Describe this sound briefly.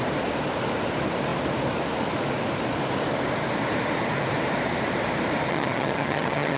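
Shallow rocky river rushing and splashing over stones in a steady, even rush.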